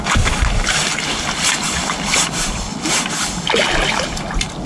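Water splashing and sloshing with scattered small knocks and clicks, as a hooked carp is played in at the margin.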